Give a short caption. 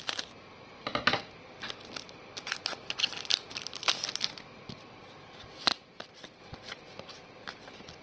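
Foil trading-card pack being torn open and its wrapper crinkled.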